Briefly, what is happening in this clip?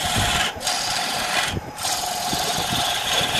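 Wood lathe spinning a wood blank while a hand-held gouge cuts into it, a steady hum under a rough tearing hiss as shavings peel off.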